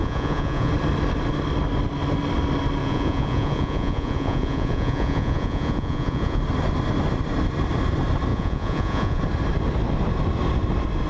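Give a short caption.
Sport motorcycle engine running steadily at road speed, heard on board, its pitch drifting slightly up and down through the curves, with heavy wind rush on the bike-mounted camera's microphone.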